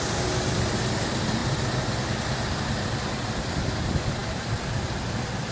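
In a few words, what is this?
truck engine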